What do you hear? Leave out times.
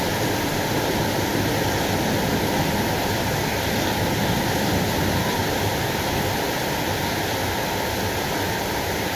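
Heavy thunderstorm rain pouring down in a steady, even rush of water, with no thunderclap.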